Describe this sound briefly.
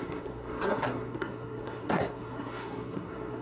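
Scissors cutting the packing tape on a cardboard shipping box: scattered snips, scrapes and knocks of blade and hands on cardboard.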